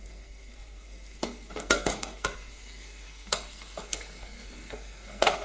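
Scattered sharp clicks and knocks of plastic and metal parts of a De'Longhi espresso machine being handled, with a quick cluster of them about one and a half seconds in and a few more near the end.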